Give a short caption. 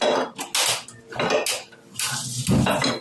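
Kitchenware being handled on a countertop: a cutting board set down and a knife and steel bowl moved, a string of separate knocks and clinks.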